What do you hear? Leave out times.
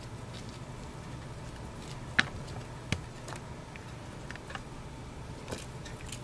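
Leopard gecko and crickets moving about on paper towel in a plastic tub: faint rustling with scattered small clicks, over a low steady hum.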